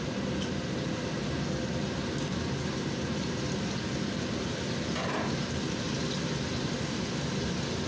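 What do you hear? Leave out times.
Chicken pieces sizzling steadily in hot oil in a frying pan, with a few short sharp knocks.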